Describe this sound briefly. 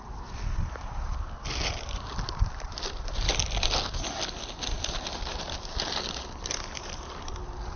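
Hands planting young shrubs: soil scraped and pressed around the roots, dry grass and a black plastic bag of soil rustling and crinkling, and a plastic nursery pot squeezed to free a plant.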